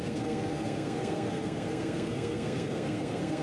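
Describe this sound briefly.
Steady cabin noise inside a Boeing 777-300ER in flight: the drone of its GE90 engines and the rush of air past the fuselage, with a thin steady tone running through it.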